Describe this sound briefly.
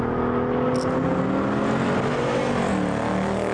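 Cars accelerating hard past one after another, engines revving up through the gears, with the pitch dropping at each shift.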